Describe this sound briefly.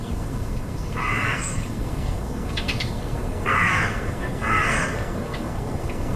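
Crows cawing.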